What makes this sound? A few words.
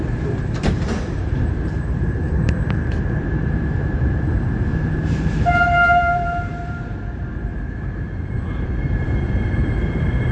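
metro train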